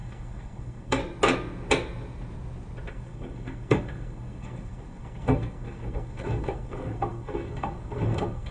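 Metal nut driver clicking and tapping against the bath fan's sheet-metal housing while a hex head screw is tightened. There are a few sharp clicks, spaced irregularly, and then a quicker run of lighter taps near the end.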